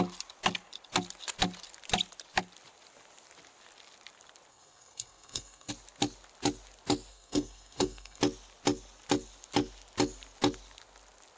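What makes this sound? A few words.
hammer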